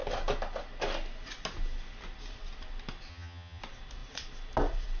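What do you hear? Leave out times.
Trading card being slid into a clear rigid plastic card holder.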